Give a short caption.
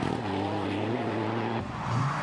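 Rally car engines revving hard, the pitch climbing and dropping through gear changes and lifts for the corner.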